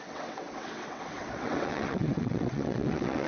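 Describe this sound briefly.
Skis scraping and sliding over packed snow.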